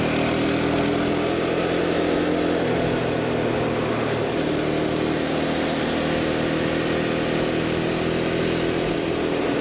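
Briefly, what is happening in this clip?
Motorcycle engine under way, its revs climbing and falling several times as the rider opens and closes the throttle through the bends.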